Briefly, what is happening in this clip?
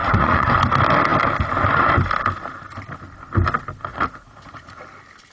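Plastic kayak hull scraping and rattling over gravel as it is dragged ashore, in two long stretches with a pause and a single knock in between.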